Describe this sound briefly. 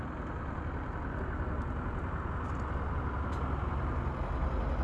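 Steady road traffic noise from passing cars, a low rumble.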